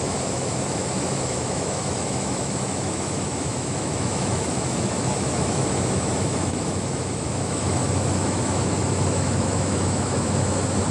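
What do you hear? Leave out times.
Steady engine and propeller drone with rushing air inside the cockpit of a small turboprop plane on final approach for landing.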